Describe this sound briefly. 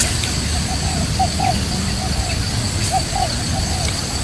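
Outdoor ambience: insects sing in a steady high tone over a low steady rumble.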